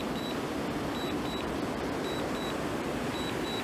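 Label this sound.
remote controller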